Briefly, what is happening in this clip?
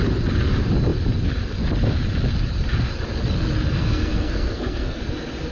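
Mountain bike riding down a dirt flow trail: steady wind rush on the microphone and tyre noise, broken by frequent short rattles and knocks over bumps.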